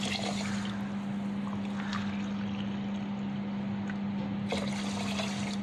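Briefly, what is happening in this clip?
Liquid poured in several short spells into a pot of raw rice: coconut milk and blended pandan-leaf water filling a rice-cooker inner pot. A steady low hum runs underneath.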